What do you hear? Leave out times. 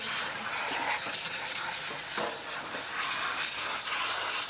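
Compressed-air spray gun hissing as it blasts cleaning fluid over a plastic engine intake manifold.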